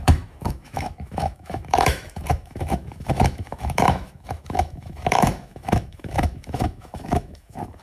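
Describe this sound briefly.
A dog gnawing a lamb bone: irregular runs of crunches and clicks of teeth on bone, broken by short pauses.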